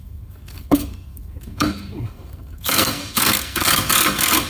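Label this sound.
impact driver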